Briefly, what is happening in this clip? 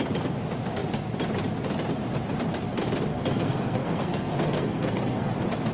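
Train passing on rails.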